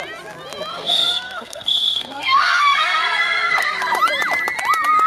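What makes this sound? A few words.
referee whistle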